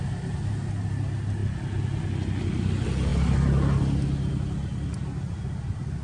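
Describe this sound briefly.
Steady low engine hum of nearby motor traffic, with two vehicles passing.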